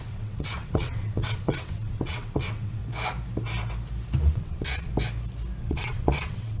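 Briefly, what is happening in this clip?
Black Sharpie permanent marker drawn across paper in quick, repeated short strokes, its felt tip scratching as a zigzag spike border is inked.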